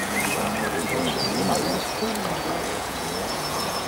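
Steady rush of a fast-flowing river, with birds chirping over it.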